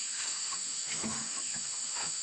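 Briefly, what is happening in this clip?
Insects calling in a steady, high, continuous chorus, with scattered clicks and knocks and a few short chirps.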